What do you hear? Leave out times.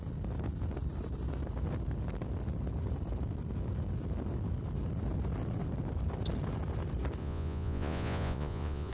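Wind buffeting the microphone of a moving motor scooter, a steady low rumble with the scooter's engine and tyre noise running underneath.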